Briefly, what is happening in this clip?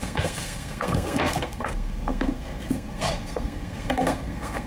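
Hands rubbing and rustling a brown paper takeout bag, the rustle growing louder as the bag is opened.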